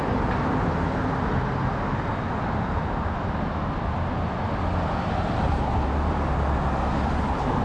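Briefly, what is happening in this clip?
City street traffic.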